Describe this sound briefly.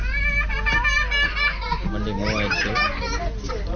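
Young children's high voices talking and calling out inside a moving train carriage, over the steady low rumble of the train running.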